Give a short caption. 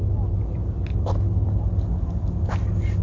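A handful of sharp clicks and taps over a steady low rumble.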